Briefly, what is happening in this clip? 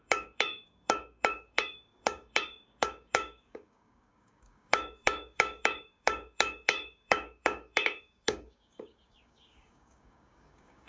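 Hand hammer striking red-hot iron on a steel anvil in a quick, steady run of blows, each with a bright metallic ring from the anvil.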